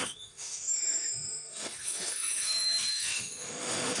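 Dry-mortar valve-bag packing machines at work. A loud steady noise cuts out suddenly just after the start, leaving quieter mechanical clicks and thin high whines.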